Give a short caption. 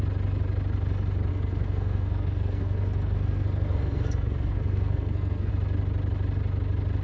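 1975 International 574 tractor engine idling steadily, heard from inside the cab.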